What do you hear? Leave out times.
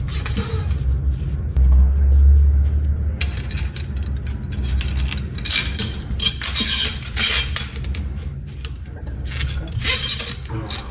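Stainless steel threaded rods, plates and washers being handled and fitted together by hand.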